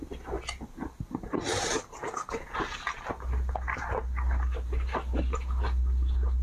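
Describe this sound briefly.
Close-miked crunching and chewing of powder-coated ice, a dense run of sharp crunches and cracks with no pause.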